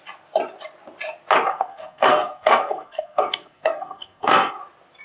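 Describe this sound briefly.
Hands kneading soft wheat-flour chapati dough in a stainless steel bowl.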